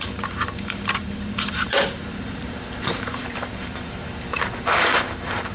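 Handling noise of an AR-15 rifle being moved around in a padded case: scattered light clicks, one sharp knock about one and a half seconds in, and a short brushing rustle about four and a half seconds in.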